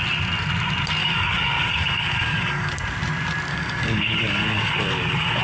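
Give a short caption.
HO-scale CSX diesel model locomotives running slowly on the layout.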